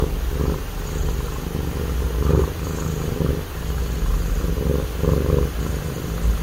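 Domestic cat purring faintly while its face and cheeks are rubbed, the purr swelling and fading in uneven waves.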